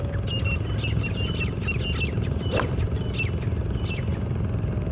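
One sharp click of a 7-iron striking a golf ball off the tee, a little past halfway through. Small birds chirp repeatedly in the background.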